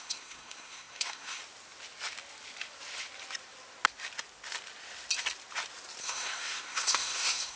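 Dry breadcrumbs rustling and crunching as raw chicken drumsticks are pressed and turned in them in a steel tray, with a sharp click about three and a half seconds in. Near the end the crackle thickens as more crumbs are sprinkled over the chicken.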